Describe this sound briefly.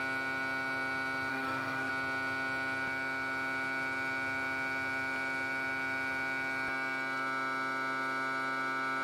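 Steady electrical hum from powder-coating booth equipment running while parts are sprayed, made of many steady tones stacked together.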